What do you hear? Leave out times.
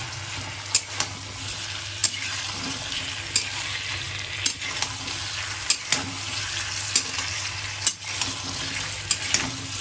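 Chicken, onions and ginger-garlic paste sizzling in a kadai while a metal spatula stirs them over a high flame.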